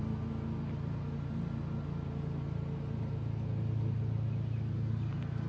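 A car engine running steadily, a low even hum that grows a little stronger about two-thirds of the way in.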